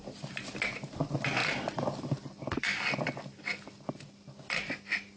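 Hands handling wires and plastic connectors in a wiring harness: rustling and small irregular clicks, with one sharper click about two and a half seconds in.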